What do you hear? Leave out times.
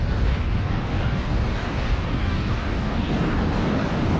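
Sea surf washing steadily onto a sandy beach, with wind buffeting the microphone.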